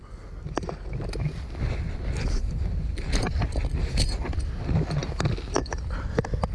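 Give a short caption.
Heavy wind buffeting the microphone, a constant low rumble, mixed with rustling, scraping and knocking of parachute gear and clothing against dry grass.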